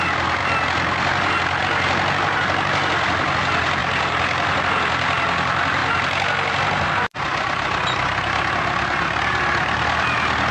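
A tractor engine running steadily. It breaks off for a moment about two-thirds of the way through and cuts off just before the end.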